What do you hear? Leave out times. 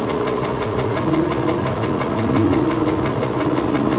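A steady low drone: a deep hum with higher held tones that come and go and shift in pitch.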